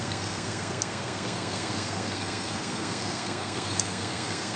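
Bhatura dough deep-frying in hot oil: a steady sizzle with a few faint pops.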